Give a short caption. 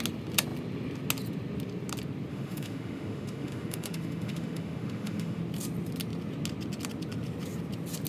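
Small metallic clicks and scrapes as battery cable terminals are handled and fitted onto a 12-volt battery.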